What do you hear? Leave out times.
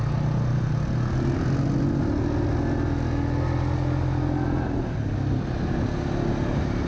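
ATV engine running under way, its pitch rising and falling slightly with the throttle.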